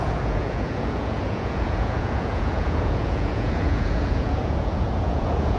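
Steady low rumble of wind buffeting the microphone, with no distinct knocks or splashes.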